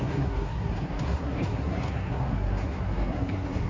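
Steady low hum inside a Kawasaki-Sifang C151B MRT car standing at a platform, with passengers chattering in the background.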